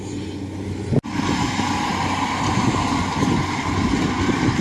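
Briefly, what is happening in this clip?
Kubota DC-70 rice combine harvester running steadily as it cuts and threshes rice.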